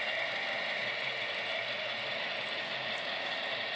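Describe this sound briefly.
HO-scale EMD F7A model diesel locomotive running with its onboard sound playing a steady diesel engine sound, mixed with the rattle of its wheels on the track.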